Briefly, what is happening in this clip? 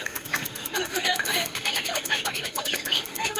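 Indistinct voice in the background, with light metallic clicks and taps from handling small steel parts of a watch movement.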